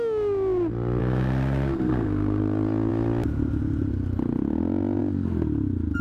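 Benelli TNT 125 motorcycle's single-cylinder engine and exhaust under way: a sharp rev right at the start falls away, then the note climbs again and drops at gear changes about one and a half and three seconds in, settling to a lower, wavering running note.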